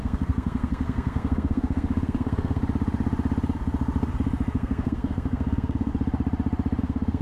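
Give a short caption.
Dirt bike engine running at low revs with an even, rapid pulsing exhaust beat, the bike crawling in slow traffic.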